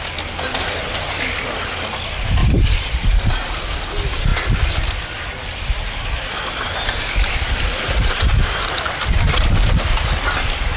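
Electric 1/10-scale touring cars (Xray T4) racing around the track, a thin high whine of motors and tyres, broken by gusty low rumbles of wind on the microphone about two and a half seconds in and again through the last few seconds.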